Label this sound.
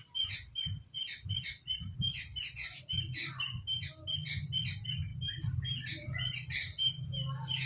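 bird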